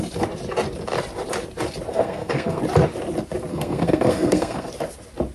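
Latex balloons being handled and rubbed against each other while being fastened onto a balloon garland. Irregular soft rubbing and small taps, with one sharper knock about two and a half seconds in.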